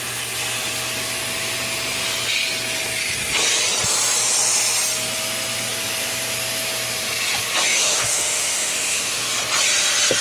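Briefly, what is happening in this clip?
Hart 6-gallon, 5.5 peak horsepower wet/dry shop vac running with its water-extractor nozzle, sucking shampoo water out of soaked carpet. It is a steady motor hum and whine under a rush of air.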